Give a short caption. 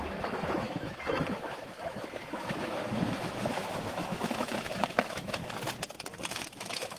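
A wet keepnet being hauled out of the water, with water splashing and running off the mesh and the net rustling.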